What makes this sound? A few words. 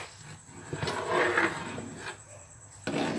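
stirring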